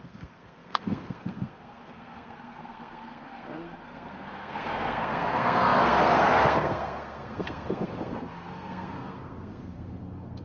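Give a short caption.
A pickup truck passing by on the road.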